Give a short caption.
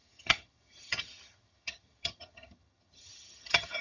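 Scattered metallic clinks, clicks and knocks of metal parts and tools being handled during work on an old vacuum pump.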